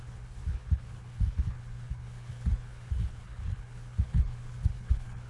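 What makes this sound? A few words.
hum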